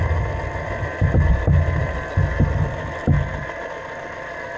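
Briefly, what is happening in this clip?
Muffled underwater sound in a swimming pool: a steady hum made of several held tones.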